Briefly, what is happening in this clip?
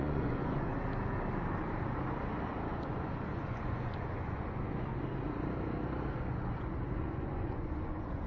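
Keeway Brusco 125 motorcycle's single-cylinder four-stroke engine running while riding in slow traffic on a wet road.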